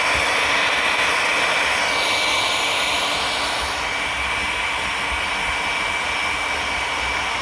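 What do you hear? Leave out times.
Weldy hot-air heat gun running steadily, a blowing hiss with a high fan whine, its tone shifting as the nozzle is moved around while heating the polyethylene hull and welding rod.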